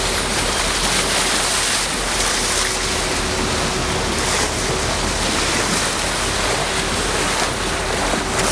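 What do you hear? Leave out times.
Steady rush of water along the bow of a boat under way, with wind on the microphone and a thin, steady hum underneath.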